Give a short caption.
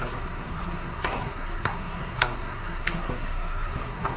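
Wooden spatula clicking and scraping against a nonstick frying pan as a thick rice-and-broth mixture is stirred. The stirring scrapes up rice that has stuck to the bottom of the pan.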